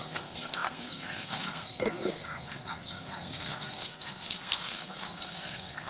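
Birds chirping repeatedly in short, quick, falling high notes, with a brief lower cluck about one and a half seconds in. Under them is the soft wet rubbing of salty fingers being scrubbed together.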